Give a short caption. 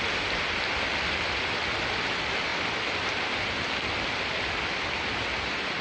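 Rain falling as a steady, even hiss that grows slowly quieter.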